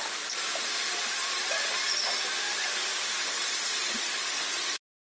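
Steady hiss of fast-forwarded outdoor ambience, with a few faint ticks, that cuts off abruptly about four and a half seconds in.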